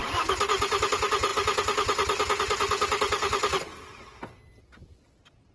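Starter cranking the 2004 Audi Allroad's 2.7-litre twin-turbo V6 for a compression test, with the fuel pump disabled so it does not fire: an even, quick chug of compression strokes for about three and a half seconds, then it stops abruptly. A faint click follows.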